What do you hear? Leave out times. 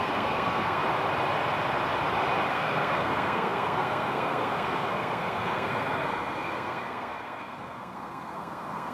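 Airbus A321neo's Pratt & Whitney PW1100G geared turbofan engines running at taxi power.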